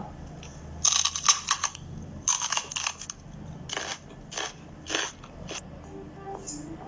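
German shepherd nibbling at a cat's head fur with its front teeth: a run of short, crisp chewing bites, the later ones coming about every half second.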